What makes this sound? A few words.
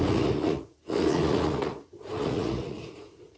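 ab wheel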